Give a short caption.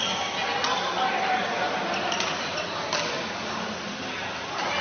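Badminton rackets striking a shuttlecock in rallies: a stream of sharp, irregular hits, over the voices of people talking in the hall.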